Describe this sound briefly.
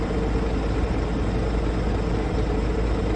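Scania R450's 13-litre inline-six diesel idling steadily.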